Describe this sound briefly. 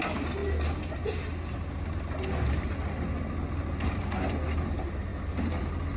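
Garbage truck's engine running low and steady.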